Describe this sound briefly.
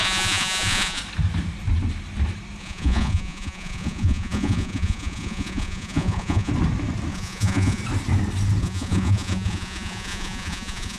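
Dennis Elite 6 refuse lorry running at the kerb with a steady low engine hum while its Terberg OmniDEKA lift works, with a few sharp knocks.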